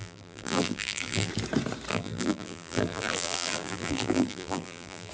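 Cardboard shipping case being handled and opened by hand: scattered scrapes, rubs and light knocks of cardboard, with one longer tearing scrape a little before three and a half seconds in.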